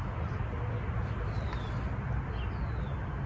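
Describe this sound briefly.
Outdoor ambience: a steady low rumble with faint, scattered high bird chirps.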